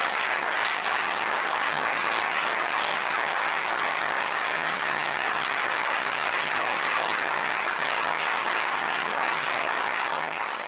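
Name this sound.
applause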